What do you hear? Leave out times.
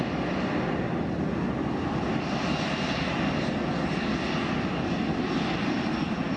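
Boeing 737 airliner's twin jet engines at takeoff power, a loud, steady rumble with a wavering hiss above it during the takeoff roll.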